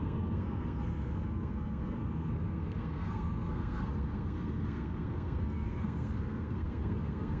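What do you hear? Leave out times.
Steady road and engine noise of a car driving, heard from inside the cabin.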